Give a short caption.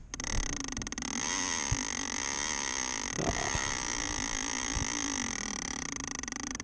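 Shimano Talica 12ii lever-drag reel's ratchet clicker buzzing as line runs off the spool.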